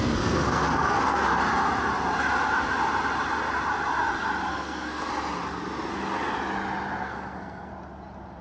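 GMC Sierra Denali HD pickup doing a burnout: spinning rear tyres screeching over the engine running hard, the noise loudest in the first half and fading as the truck pulls away.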